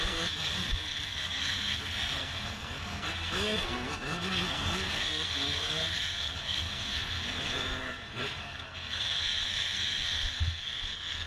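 Yamaha YZ 125 two-stroke single-cylinder engine revving up and down as the bike is ridden hard through the gears, with a brief throttle-off dip about eight and a half seconds in. Strong wind buffets the helmet-mounted microphone throughout.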